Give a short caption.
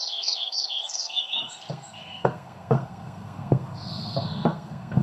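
Small birds chirping in a quick run of high notes.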